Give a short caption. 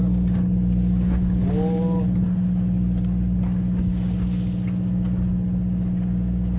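Fishing boat's engine running with a steady low hum, over the wash of a swell along the hull.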